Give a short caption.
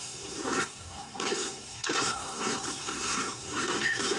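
Steel ladle stirring garlic in hot fat in an aluminium pot, scraping and clinking on the metal, with a light sizzle. Four sharp knocks of the ladle on the pot leave it ringing.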